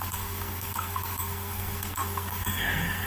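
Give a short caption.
Irregular clicking of computer keys, dozens of short clicks with uneven gaps, over a steady low electrical hum.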